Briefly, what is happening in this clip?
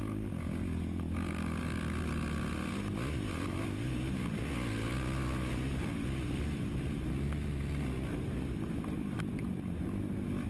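Racing quad bike's engine running hard on a dirt track, heard onboard, its pitch rising and dropping again and again as the rider accelerates, shifts and brakes through the course.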